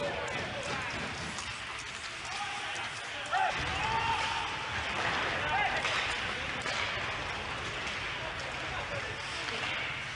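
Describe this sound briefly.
Ice hockey game sound: sharp clacks of sticks and puck, with voices talking over the play.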